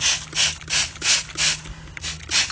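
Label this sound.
spray bottle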